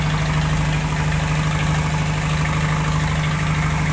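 Passenger speedboat engines idling just after docking: a steady drone with a strong, constant low hum.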